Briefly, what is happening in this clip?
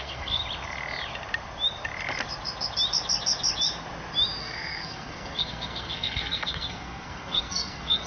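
Wetland chorus of frogs croaking and many birds giving short chirps and rapid trills, the calls coming one after another over a faint steady background.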